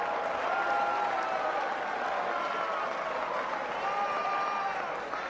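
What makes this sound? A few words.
audience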